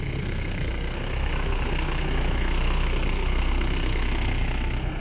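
Mahindra Bolero Camper pickup's diesel engine idling, a steady low running note.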